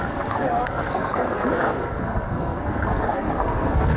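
Sea water lapping and wind rumbling on an action camera's microphone held at the water's surface, a steady low rush, with faint voices far off.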